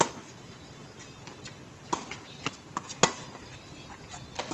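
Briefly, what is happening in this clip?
Tennis ball being hit back and forth with rackets on a hard court.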